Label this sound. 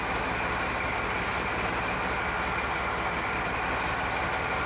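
diesel locomotive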